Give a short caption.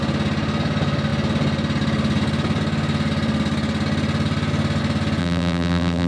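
Stand-on leaf blower running steadily: an engine hum under the rush of air from the blower fan.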